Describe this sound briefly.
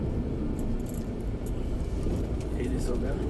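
Bus engine and road rumble heard from inside the cabin.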